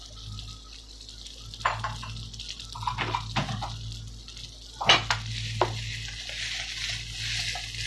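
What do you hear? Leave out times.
Kimchi fried rice sizzling in a nonstick frying pan while a spatula stirs and turns it, knocking and scraping against the pan many times.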